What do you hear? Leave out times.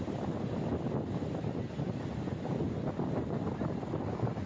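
Wind buffeting the microphone over the steady wash of small waves breaking in the shallows.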